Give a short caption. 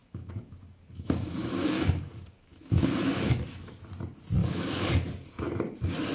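Large kitchen knife slicing through a raw apple onto a bamboo cutting board.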